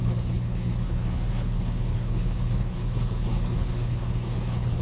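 Cessna 182's piston engine and propeller at full takeoff power, a loud steady drone heard inside the cabin during the takeoff run and lift-off.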